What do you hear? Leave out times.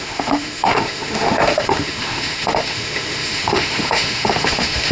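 Boiled pork spare ribs sizzling as they are dropped into a hot wok of sautéed garlic, onion and tomato and stirred with a wooden spatula. Repeated knocks come as the pieces land and are pushed around the pan.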